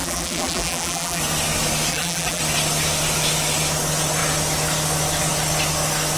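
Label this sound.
faucet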